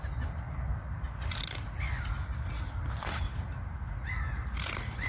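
Swiss Army knife blade cutting into a wooden stick while carving a notch: three short, sharp cutting strokes about a second and a half apart. Faint bird calls in the background.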